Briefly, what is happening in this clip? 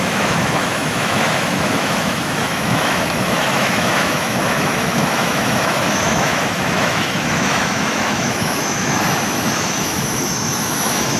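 Hot spring geyser gushing strongly: a continuous, steady rush of boiling water and steam spurting from the vents in the streambed.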